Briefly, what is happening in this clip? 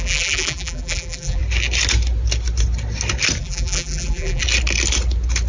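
Fringed paper strips pulled over a bone folder to curl them: faint papery scraping and rustling with scattered light clicks.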